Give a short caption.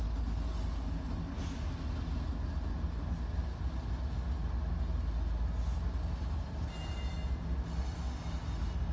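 Double-stack container freight train passing, led by a CSX diesel locomotive and several Union Pacific diesel locomotives.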